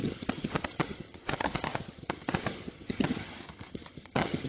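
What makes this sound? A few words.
fireworks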